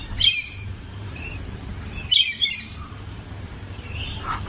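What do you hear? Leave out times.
Rainbow lorikeets and galahs calling in the background: many short, high chirps and calls in quick, irregular succession.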